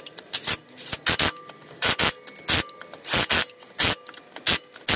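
DeWalt cordless impact wrench fired in many short bursts, tightening the lug nuts on a refitted wheel: brief rattling bursts at about four a second, irregular in spacing.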